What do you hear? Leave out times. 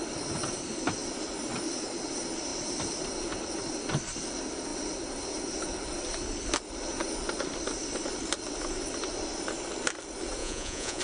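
Portable canister gas stove burner running steadily under a kettle, a constant roaring hiss. A few light knocks and clicks of things being handled.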